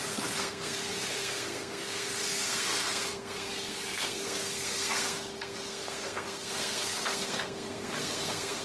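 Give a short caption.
Charcoal and hands rubbing and scraping over a large sheet of paper, with the paper rustling as a body shifts across it. The hiss swells and fades, with a few sharp taps.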